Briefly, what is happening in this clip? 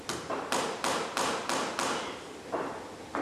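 Hammer striking a wooden board on a workbench.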